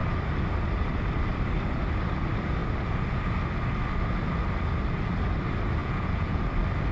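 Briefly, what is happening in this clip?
Motorcycle riding at a steady cruising speed: wind rushing over the microphone, with the KTM 1090 Adventure's V-twin engine running evenly underneath and no revving or gear changes.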